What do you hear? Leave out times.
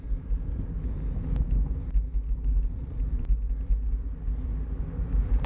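Steady, loud low rumble of wind buffeting the microphone and road noise while riding along a street, with car traffic alongside and a few brief clicks.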